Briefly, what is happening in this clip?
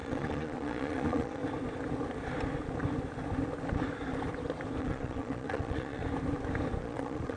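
A vehicle engine running at a steady, unchanging pitch while under way, over a low rumble of wind and road noise.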